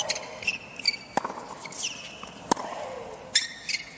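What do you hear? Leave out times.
Tennis rally.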